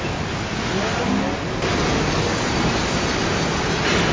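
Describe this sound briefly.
Empty grain train rolling past with a steady rumble of steel wheels on the rails.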